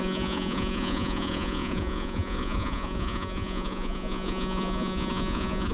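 A small engine running at a steady speed, driving the small vehicle the camera rides along the dirt track.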